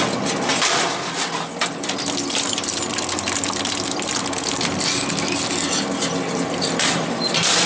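Twin-shaft shredder running, its hooked cutter rotors turning with a steady motor and gear hum, while white plastic sheets crack and snap as the cutters tear them into strips.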